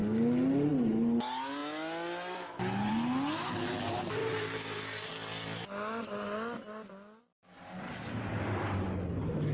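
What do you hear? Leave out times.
Race car engines accelerating hard, rising in pitch through repeated gear changes, in several clips joined by abrupt cuts.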